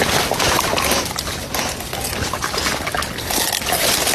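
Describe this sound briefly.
A dog chewing and crunching hard raw food, irregular crackly crunches coming in bouts with short pauses.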